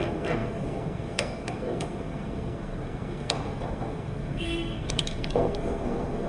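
Scattered light metal clicks and knocks as a handwheel is fitted onto its shaft and turned on a small 4x6 metal-cutting bandsaw. A brief high squeak comes a little before four and a half seconds in. A steady low hum runs underneath.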